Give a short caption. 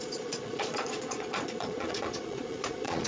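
Hand tools and metal parts clicking, clinking and knocking against a gas furnace's sheet-metal cabinet during disassembly, in many short irregular strikes over a steady hum.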